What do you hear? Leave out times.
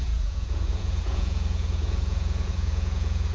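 BMW RT boxer-twin engine started from cold.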